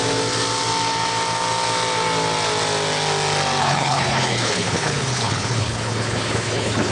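Two-wheel-drive pulling truck's engine at high revs under load, its pitch slowly sagging, then winding down steeply from about three and a half to five and a half seconds in and settling into a steady idle as the pull ends. A short falling sweep is heard near the end.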